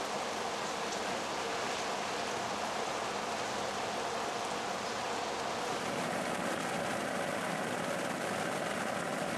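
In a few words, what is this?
rain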